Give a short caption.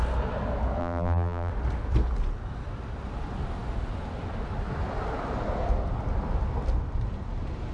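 City street traffic: cars driving past on a multi-lane road, over a steady low rumble.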